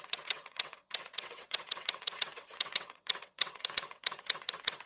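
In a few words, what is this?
key clicks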